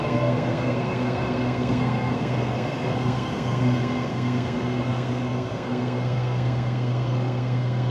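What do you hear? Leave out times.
Hitachi AT-100 electric multiple unit pulling into the station.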